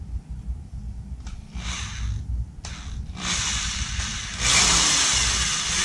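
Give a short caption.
Electric hand drill, first given a few short trigger bursts.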